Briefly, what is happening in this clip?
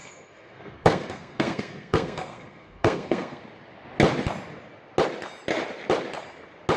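Gunfire at a shooting range: a steady stream of shots from several shooters at irregular spacing, each with a short ringing tail.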